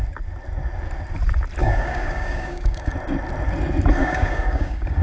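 Water sloshing and splashing around a camera held right at the river's surface as a scuba diver kicks with fins, in washes every second or two, over a low rumbling buffet on the microphone.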